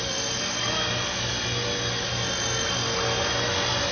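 Blade Nano S2 micro RC helicopter hovering: a steady high-pitched whine of its small electric motors and spinning rotor.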